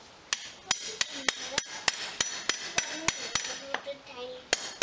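Claw hammer striking a steel reinforcing rod (rebar) lying on a concrete floor, about three blows a second with a metallic ring, starting under half a second in: the rod is being hammered straight.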